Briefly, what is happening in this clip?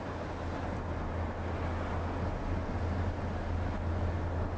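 Car engine and road noise heard from inside the cabin while driving.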